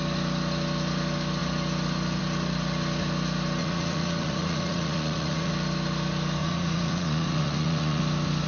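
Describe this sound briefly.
A small engine running steadily at a constant speed, an even hum that does not change.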